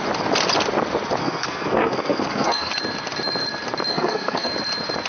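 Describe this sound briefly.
Bicycle on the move.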